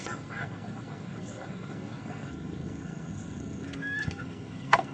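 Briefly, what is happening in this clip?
Leafy longan branches rustling as they are handled and laid on a wooden table.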